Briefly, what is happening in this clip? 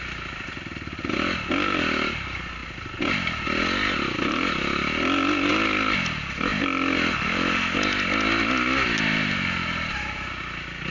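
Dirt bike engine revving up and easing off again and again as it is ridden along a rough trail, with clatter and scraping from the ride.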